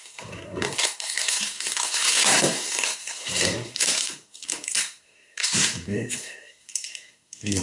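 Adhesive aluminium foil tape crinkling as it is cut with scissors and pressed by hand around the crimped end of metal oil paint tubes. The loudest crinkle comes about two and a half seconds in, and a shorter bout follows near five seconds.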